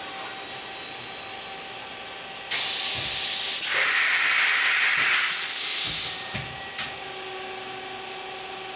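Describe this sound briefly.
KIWA KNH-426X horizontal machining center running a pallet change.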